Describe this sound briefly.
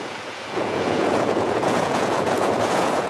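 Strong gusty wind buffeting the microphone over a twin-turbine Eurocopter EC135T2 helicopter running in a low hover just after lift-off.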